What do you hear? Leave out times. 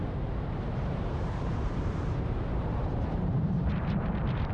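Loud, steady rush of airflow buffeting the microphone during a fast speed-flying descent, a deep rumbling wind noise that swells and eases in gusts.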